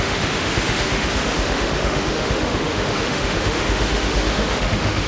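Rocket engine firing on a test stand during a static ground test: a steady, noisy roar with a deep rumble underneath.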